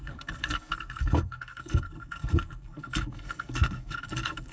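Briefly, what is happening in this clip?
Small irregular clicks, taps and rustles of hand work on an electrical outlet: pliers bending bare copper ground wires and a screwdriver tightening them under the outlet's ground screw.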